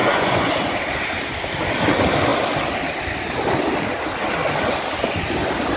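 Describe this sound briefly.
Small lake waves washing in over a beach of small pebbles.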